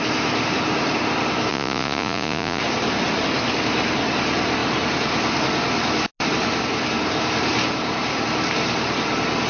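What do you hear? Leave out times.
Borewell being flushed with compressed air from a truck-mounted compressor, which drives silty water up and out of the well: a loud, steady rushing hiss over an engine drone.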